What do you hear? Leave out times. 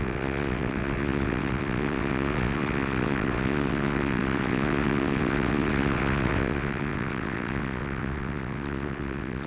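Yamaha R1's inline-four engine revving hard through a wheelie.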